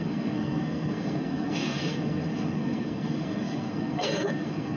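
Steady low drone inside an Airbus A380 cabin while the airliner taxis, with a faint hiss about two seconds in and a short cough-like burst close to the microphone about four seconds in.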